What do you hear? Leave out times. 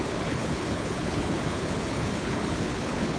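Rushing mountain stream.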